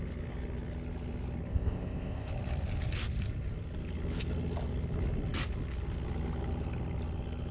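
Small Tohatsu outboard motor running steadily at low speed, a constant low hum, with three short sharp clicks in the middle.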